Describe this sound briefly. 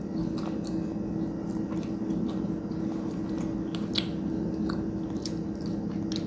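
A milk-chocolate egg shell being snapped into pieces and small plastic and foil bits handled: scattered faint clicks and crackles.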